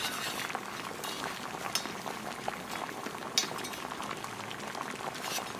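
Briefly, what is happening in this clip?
Sauce bubbling in a small pot, a steady hiss full of little pops, with occasional clinks from the ladle against the pot.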